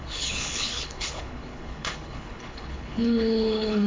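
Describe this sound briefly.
Close-up eating sounds: a metal spoon clicking and scraping in a plastic container of rice, with chewing and wet mouth noises.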